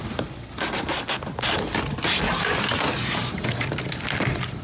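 Scrapes, rustling and light knocks of a Persian cat scrambling at a screened window sill after a lizard, with one sharper knock about four seconds in.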